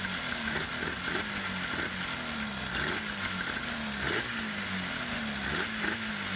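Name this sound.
snowmobile engine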